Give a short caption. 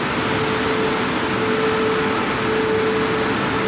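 Christ automatic car wash gantry running: a loud, steady rush of machinery and water, with a mid-pitched hum that cuts in and out.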